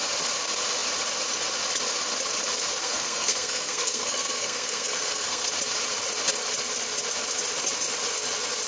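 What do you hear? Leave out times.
Electric drill driving a homemade grain crusher as grain feeds through it: a steady motor whine over the rattle of grain being crushed, with a few sharp clicks.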